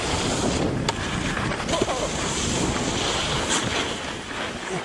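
Wind rushing over the microphone mixed with the hiss and scrape of snowboards sliding over snow, with one sharp click about half a second in.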